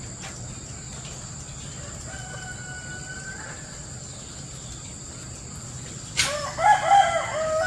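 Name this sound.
rooster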